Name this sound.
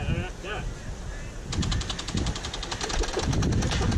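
gel blaster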